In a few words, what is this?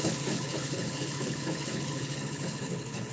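sewing machine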